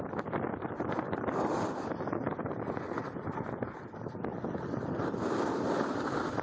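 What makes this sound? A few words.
wind noise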